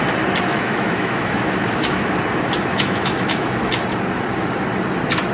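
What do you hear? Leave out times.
Cooling fans of a Sapphire NITRO+ RX 470 graphics card in an open case, running with a steady whoosh that eases slightly as their speed is lowered from about 66% to 39% (roughly 2570 to 1760 RPM). Sharp clicks are scattered through it.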